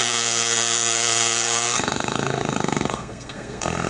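Bernzomatic propane torch burning with HHO gas fed into its air holes: a loud, steady flame hiss with a hum in it that turns rough and fluttering about two seconds in. It drops away briefly a little past three seconds and then comes back.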